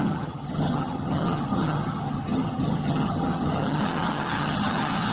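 Custom bobber motorcycle's engine running, its pitch rising and falling a little as it is revved.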